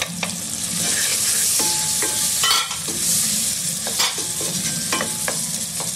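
Chopped tomatoes and onions sizzling in oil in a pot while a wooden spatula stirs them, with frequent sharp scrapes and knocks of the spatula against the pot, the loudest about two and a half and four seconds in.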